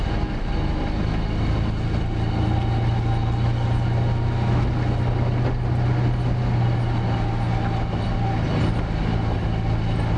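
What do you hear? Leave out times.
A car's engine and tyre noise, heard from inside the car as it drives slowly in town traffic.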